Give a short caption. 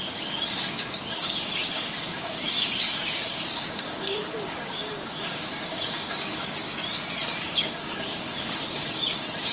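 Small birds chirping in irregular bursts throughout, over a low steady background noise.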